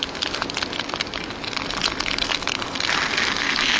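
An egg sizzling and crackling in bacon grease in a small frying pan over a gas canister stove, with a spatula working under the egg. The sizzle grows louder and hissier about two and a half seconds in.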